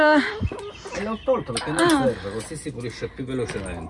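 Chickens clucking, loudest in the first half-second and again in short runs later, mixed with a man's voice talking to them.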